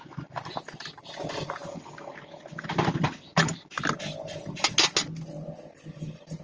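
Irregular clicks, taps and scrapes of a screwdriver and hands working at plastic steering-column trim, with louder knocks around the middle. A low steady hum sits underneath in the later part.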